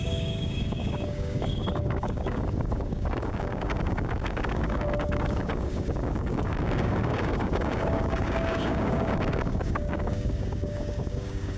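Wind buffeting the microphone over the running noise of a moving vehicle: a steady, loud rush, heaviest in the low end.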